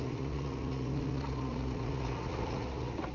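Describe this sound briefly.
Off-road car's engine heard from inside the cabin, driving under load on a rough dirt track.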